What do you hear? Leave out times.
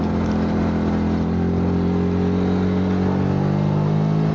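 Single-cylinder ATV engine running under way, its pitch stepping and gliding up and down as the throttle opens and closes, over a steady rush of noise.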